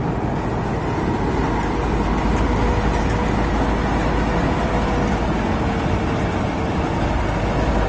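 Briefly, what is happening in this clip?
Mahindra combine harvester running steadily while cutting and threshing rice, its engine and threshing drum making a continuous machine drone.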